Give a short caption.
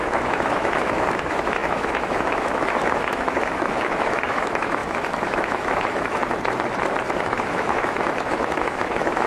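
Audience applauding, steady and sustained.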